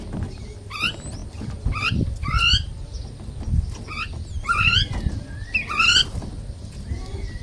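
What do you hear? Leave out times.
Caged mynas calling.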